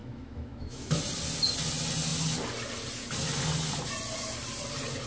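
Kitchen faucet turned on about a second in, then water running steadily from the tap into a cooking pot being rinsed in a stainless steel sink.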